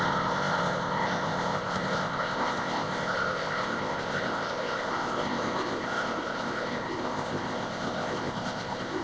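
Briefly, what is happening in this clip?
Dodge Stratus 2.0 engine idling steadily, with the misfire apparently gone after a leaking spark plug wire was wrapped in electrical tape.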